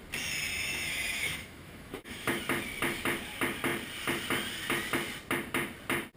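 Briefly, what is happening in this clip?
Cordless drill driving screws into a wooden block to hold a motorcycle gas tank in place.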